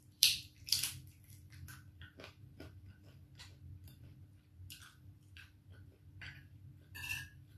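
Close-up eating sounds: chewing of crisp fried dried anchovies (dilis) and rice, with many short crackles and clicks. The two loudest crunches come about half a second in, and another comes near the end.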